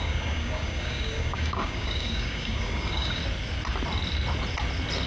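Small animals calling: short, high-pitched pulsed trills repeating about once a second, with a few light clicks in between.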